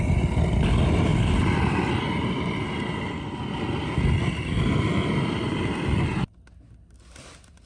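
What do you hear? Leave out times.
Handheld butane gas torch firing a jet of flame into firewood to light it.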